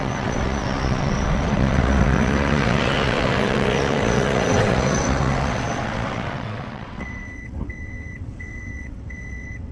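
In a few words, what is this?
vehicle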